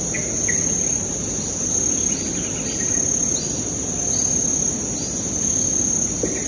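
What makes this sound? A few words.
insect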